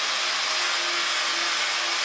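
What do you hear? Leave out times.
Angle grinder running steadily with an abrasive disc pressed against a steel knife blade, a continuous grinding hiss over the motor's whine as sparks fly off the metal.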